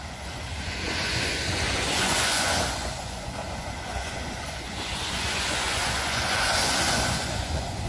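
Small waves breaking and washing up the sandy shore, swelling twice, about two and a half and six and a half seconds in, over a steady low rumble of wind on the microphone.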